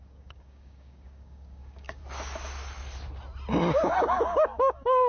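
A sharp click of a putter striking a golf ball about one and a half seconds in. In the last two seconds a man gives a drawn-out, wavering vocal "ooh" of reaction, its pitch falling at the end.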